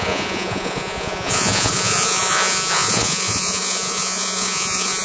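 Stick (arc) welding on a steel knife tang: the electrode's arc gives a steady crackling hiss that gets louder about one and a half seconds in.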